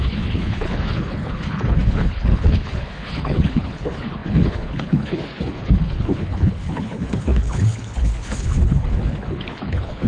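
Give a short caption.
Wind buffeting the camera microphone on an open bass boat, an uneven low rumble throughout.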